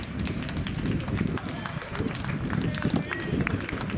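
Indistinct voices of people talking, over a low rumble and many scattered sharp clicks.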